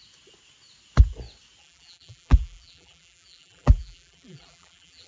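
Bamboo being chopped for firewood with a blade: three heavy chopping blows about 1.3 seconds apart, each a sharp strike with a low thud. A faint high chirp repeats in the background, and the sound cuts off just before the end.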